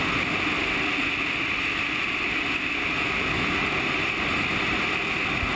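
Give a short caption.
Steady rush of airflow over a camera mounted on a radio-controlled ASH 25 scale sailplane in gliding flight, an even hiss with no breaks.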